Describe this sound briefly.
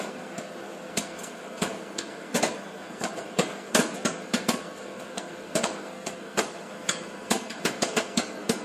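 Popcorn kernels popping inside a microwave popcorn bag.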